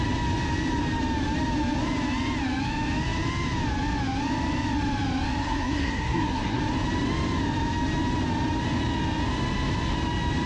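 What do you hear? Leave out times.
GEPRC Cinelog 35 cinewhoop's brushless motors and ducted propellers whining in flight, with a steady rushing noise underneath.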